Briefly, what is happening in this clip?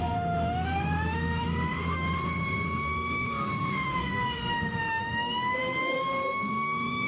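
Fire truck's siren wailing.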